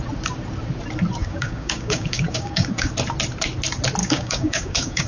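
Eggs with pepper and salt being beaten with a whisk in a glass bowl: a quick run of light ticks as the whisk strikes the bowl, faint at first, then louder and steadier at about five a second from about one and a half seconds in.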